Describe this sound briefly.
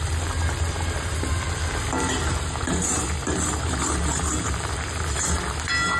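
A metal ladle stirring a pot of simmering mutton curry, scraping through the gravy and clinking against the pot a few times.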